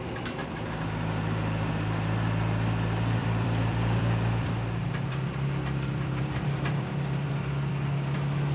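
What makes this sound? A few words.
van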